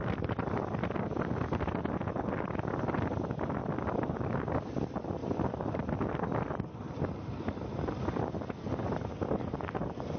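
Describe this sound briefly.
Wind rushing over the microphone of a moving motorcycle, with the bike's running noise underneath, steady throughout.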